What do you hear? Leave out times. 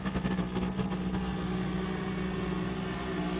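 A side-by-side UTV's engine running hard under load as it climbs a sand dune at wide-open throttle, a steady drone.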